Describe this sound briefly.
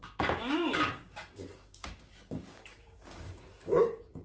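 Close eating sounds from people eating spiced goat head by hand: scattered wet clicks and lip smacks.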